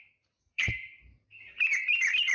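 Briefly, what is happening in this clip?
Yellow-vented bulbul singing loudly in phrases of rapid whistled notes, separated by short pauses.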